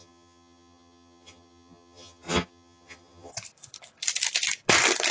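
Trading card pack wrapper being torn open by hand: a single click, then crinkling and rustling from a little past halfway, with a sharp loud tear about five seconds in.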